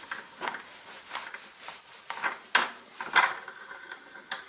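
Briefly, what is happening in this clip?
Bottom bracket bearing press being unwound and taken off the frame.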